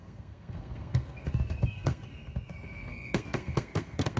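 Aerial firework shells bursting in quick succession, with sharp bangs that come thicker and faster from about three seconds in. A long, high, thin whistle, slowly falling in pitch, runs through the middle.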